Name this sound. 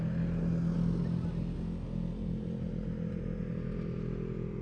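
UTV engine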